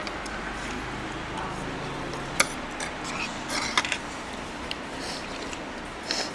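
Forks and spoons clicking a few times against plastic bowls, with eating sounds, over a steady background rumble.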